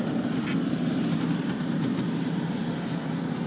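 A car's engine and road noise heard from inside the cabin, a steady low drone.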